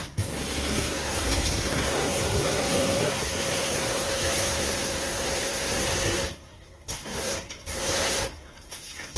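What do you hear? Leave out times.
Steady hiss of water spraying under pressure, with a faint steady hum beneath.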